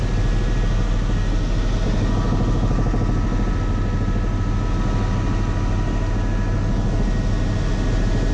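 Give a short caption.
Helicopter engine and rotor noise heard from inside the cabin in flight: a loud, steady drone with a deep low hum and a few steady higher tones over a rushing noise.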